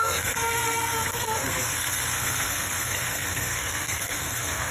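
Chicken pieces sizzling in a pot on the stove: a steady hiss, with a brief held tone over the first second and a half.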